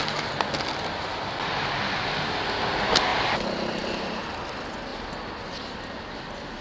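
Street traffic heard while riding: a vehicle passes, its noise swelling and fading about one and a half to three and a half seconds in, over a steady road hum.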